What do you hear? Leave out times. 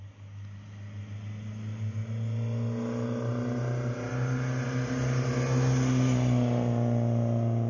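BMW E30 M3 rally car coming through at racing speed.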